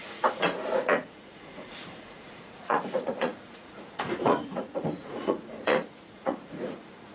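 Steel tubes, wooden blocks and an iron holdfast being handled and set down on a wooden workbench: an irregular string of metallic clinks and hollow wooden knocks, loudest about three seconds in and again near six seconds.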